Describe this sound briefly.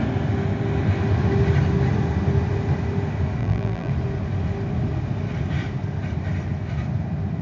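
Newag Impuls electric multiple unit rolling slowly into the platform. It grows louder as it passes close by, with wheels clicking over rail joints.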